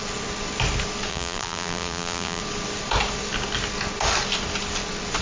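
Typing on a computer keyboard: a handful of separate, irregularly spaced keystrokes with short pauses between them, one louder keystroke a little past three and a half seconds in.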